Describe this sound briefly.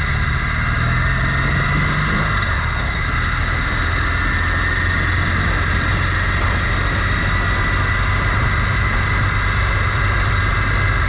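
Motorcycle engine running steadily.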